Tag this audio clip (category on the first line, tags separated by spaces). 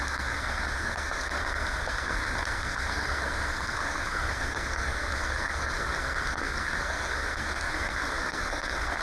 Soundscapes > Nature
modified-soundscape natural-soundscape raspberry-pi